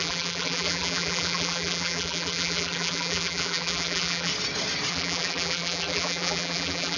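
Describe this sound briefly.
Ditch Witch walk-behind trencher running steadily under load as its digging chain cuts a trench through soil and gravel, with the spoil auger turning alongside.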